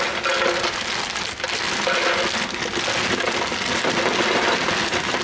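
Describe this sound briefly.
Dry cereal poured into a storage container: a dense rattling hiss in three long pours.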